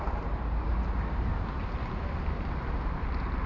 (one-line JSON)
{"title": "Oslo, Bispegata, Road traffic", "date": "2011-06-05 19:28:00", "description": "Norway, Oslo, road traffic, cars, buses, binaural", "latitude": "59.91", "longitude": "10.75", "altitude": "7", "timezone": "Europe/Oslo"}